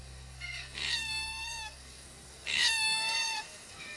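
Koala giving two high-pitched, wailing calls, each about a second long, swooping down at the start and then held. The first comes about a second in and the second just before three seconds.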